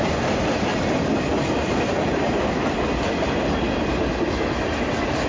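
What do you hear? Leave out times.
Union Pacific manifest freight train's cars rolling past close by: a loud, steady, unbroken rumble of steel wheels on the rails.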